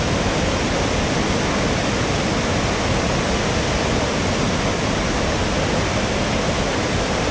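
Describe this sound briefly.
Floodwater from an overflowing wetland running across a road and pouring over its edge down the embankment: a steady, loud rush of water.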